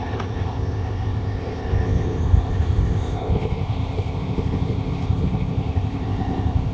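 Volvo F16 truck's straight-six diesel heard from inside the cab while driving: a deep, steady drone that grows louder about three and a half seconds in.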